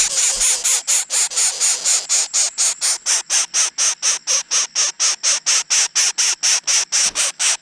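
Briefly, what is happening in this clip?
Greater coucal nestlings begging at the nest.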